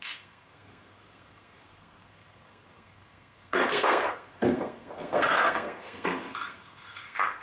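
Unboxing handling noise: hard plastic vacuum-cleaner parts, the caster wheels among them, clatter and their packaging rustles as they are taken out of a cardboard box. It starts about four seconds in, after one brief rustle near the start.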